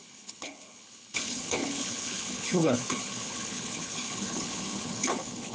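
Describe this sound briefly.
Spatula stirring vermicelli in a bubbling milk mixture in a stainless steel pot on the stove, with sizzling and a few sharp knocks of the spatula against the pot.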